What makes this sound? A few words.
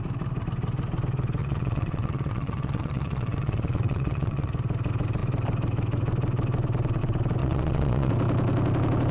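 scooter engine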